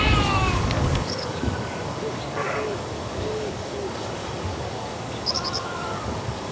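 A farm animal bleats briefly right at the start, then the yard is quiet apart from a few faint, distant bird calls.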